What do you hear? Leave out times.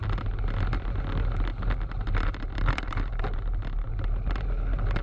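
Wind buffeting the microphone of a camera carried on a moving bicycle, a steady low rumble, with tyre noise on snow and frequent small knocks and rattles from the bike over the uneven track.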